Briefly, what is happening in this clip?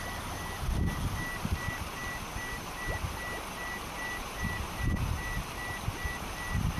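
Floodwater running across a street as a steady rushing hiss.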